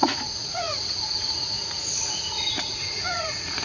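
Steady high-pitched drone of forest insects, with a few short falling chirp calls scattered through it and two sharp clicks right at the start.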